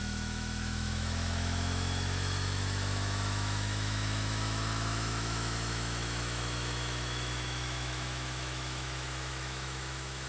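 Suzuki GSX-8S 776 cc parallel-twin engine running through its stock exhaust. The note is loudest about one and a half seconds in, then its pitch falls slowly and it quietens, as the revs come down.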